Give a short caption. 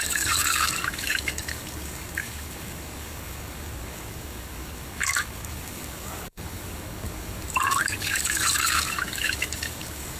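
Makgeolli being poured into a ceramic cup.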